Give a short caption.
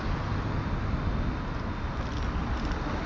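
City street traffic: cars driving through an intersection.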